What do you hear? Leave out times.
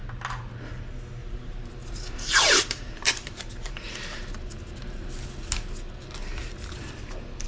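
Plastic masking sheeting rustling and being pressed down, with masking tape pulled off the roll in a few short rips.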